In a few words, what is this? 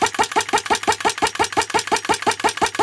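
model engine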